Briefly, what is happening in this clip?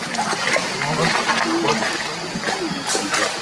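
Macaques making soft short grunts and calls, over a background of faint voices and scattered small clicks.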